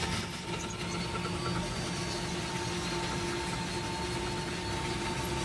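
Pillar drill running with a steady hum and a thin whine while its bit drills into the rim of a large steel ring gear, with a few light clicks about half a second in.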